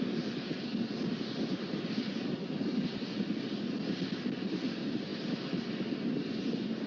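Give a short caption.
Steady rumble and hiss of Starship SN8's Raptor methane rocket engines firing during powered ascent.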